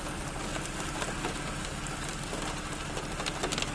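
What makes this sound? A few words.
rain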